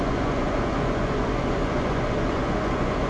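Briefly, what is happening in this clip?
Two bathroom fan heaters running together, a steady rushing blow with a constant low hum, mixed with the sound of rain.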